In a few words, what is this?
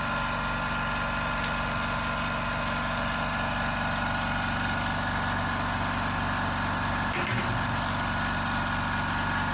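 air compressor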